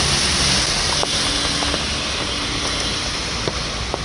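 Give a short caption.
Steady rushing noise of rain and floodwater splashing on a waterlogged road as cars drive through it, with scattered small ticks.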